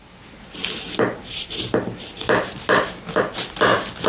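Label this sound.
knife cutting cake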